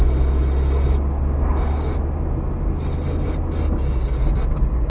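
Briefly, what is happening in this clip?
Car engine and road noise heard inside the cabin from a dashcam: a low, steady drone.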